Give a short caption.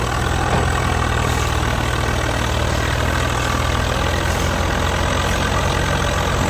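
A tractor engine idling steadily, its note shifting a few times along the way; it is an engine sound laid over the toy-tractor footage, not the toys themselves.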